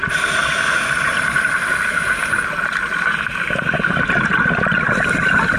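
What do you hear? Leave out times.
Underwater ambience on a scuba dive: a dense, steady crackle with gurgling water.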